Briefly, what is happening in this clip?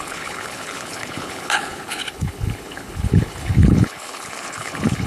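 Egg curry simmering in a pan on a portable gas stove, a steady frying hiss. A knife clinks against a steel plate a few times as omelette pieces are cut and lifted in.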